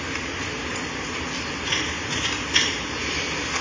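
Steady hiss of courtroom room tone, with a few brief light clicks or rustles in the middle.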